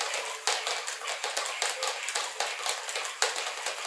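Motorised Fisher-Price Master Moves Mickey Mouse dancing doll clattering as it moves on a wooden floor: a rapid, irregular run of taps and clicks, a few of them sharper than the rest.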